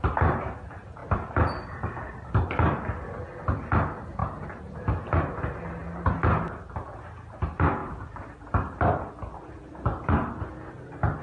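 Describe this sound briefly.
Football being tapped, stopped and bounced off a tiled floor during dribbling moves.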